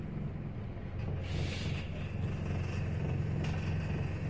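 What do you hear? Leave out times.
Inside a moving single-deck city bus.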